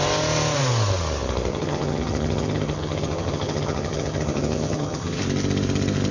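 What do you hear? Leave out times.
The small two-stroke engine of an ECHO PAS2620 power base drives the articulating hedge trimmer attachment's blades.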